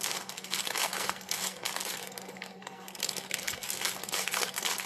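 Clear plastic wrapper crinkling as hands pull and twist it off a rolled pie crust.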